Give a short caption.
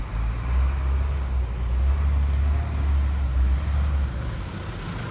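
Leach Alpha rear-load garbage truck at work: its engine rumbles and swells in repeated surges.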